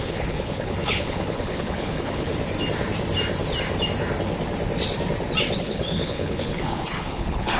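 Ducklings peeping in short, scattered high chirps, several sliding down in pitch, over a steady rural background hiss. Near the end a few sharp knocks and a low rumble come in.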